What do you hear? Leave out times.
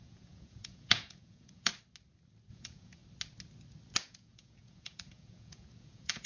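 Split logs burning in an open fireplace, crackling with irregular sharp pops, some coming in quick clusters, over a faint low rush of the flames.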